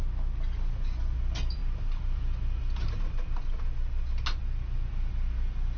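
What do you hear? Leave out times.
Boat engine idling.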